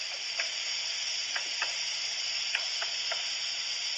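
Steady hiss with about six light clicks and taps scattered through it, from cutlery and plates at a dining table.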